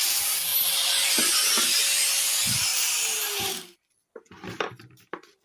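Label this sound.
power tool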